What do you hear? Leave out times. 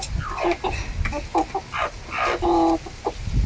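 Several chickens clucking as they feed: many short clucks.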